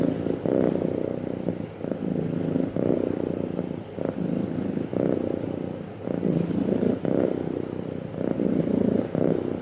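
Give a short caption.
Domestic cat purring steadily and close up.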